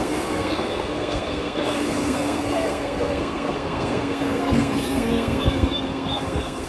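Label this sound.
train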